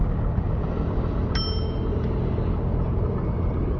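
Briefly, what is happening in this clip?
Steady low rumble of an electric rental scooter riding along a smooth paved path.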